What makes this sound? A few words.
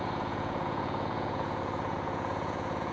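hand tractor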